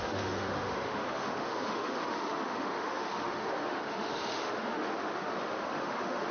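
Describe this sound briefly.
Shallow, rocky trout creek rushing over riffles: a steady wash of flowing water.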